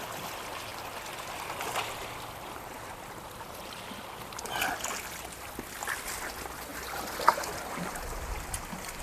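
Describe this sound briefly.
Gentle seawater washing and lapping against jetty rocks, with a few faint clicks and knocks scattered through it.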